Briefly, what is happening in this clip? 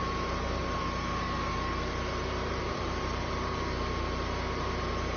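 High-pressure sewer jetter's engine and pump running steadily with a constant hum and a steady whine, the hose working in a blocked drain line.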